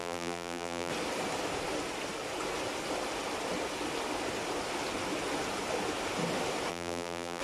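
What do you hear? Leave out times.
Steady, even hiss of rushing water, with no separate drops, splashes or other events standing out.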